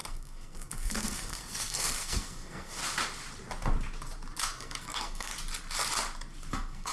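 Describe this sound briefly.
Hockey card packs torn open by hand, the wrappers tearing and crinkling in irregular bursts, with the rustle of cards being handled.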